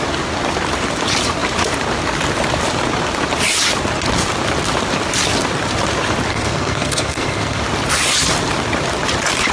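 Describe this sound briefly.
Abaca leaf sheath being stripped by hand: several brief tearing swishes as long fibre strips are peeled away.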